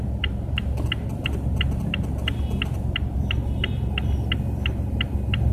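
A Mazda's turn-signal indicator ticking evenly, about three ticks a second, over a low engine and cabin hum.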